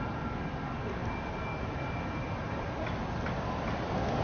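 Steady low rumble of street traffic, with a vehicle approaching and growing louder near the end.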